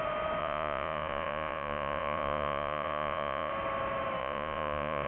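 FPV racing quadcopter's brushless motors and propellers whining steadily in fast flight. Several close motor tones sag slightly lower in pitch, then spread apart near the end as the throttle changes, over a rushing noise.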